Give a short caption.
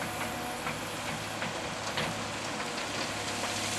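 Diesel engines of a Caterpillar 345B L excavator and a Caterpillar 740 articulated dump truck running while a bucket of dirt is dumped into the truck's body.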